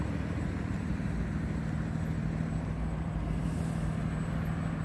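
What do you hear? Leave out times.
Street traffic.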